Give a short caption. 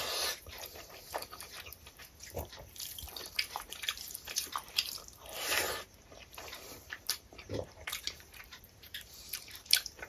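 Wet, squelching clicks and smacks of a hand mixing rice with curry on a steel plate, mixed with mouth sounds of chewing.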